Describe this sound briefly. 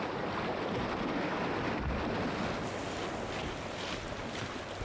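Fast river current rushing and splashing around a Dagger Mamba whitewater kayak's bow as it is paddled downstream, with repeated splashes of paddle blades dipping into the water. Wind buffets the microphone.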